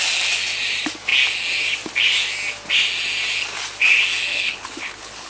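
An insect buzzing in repeated bursts, about six of them, each half a second to a second long with short gaps between.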